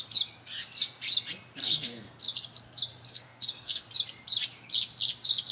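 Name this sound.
songbird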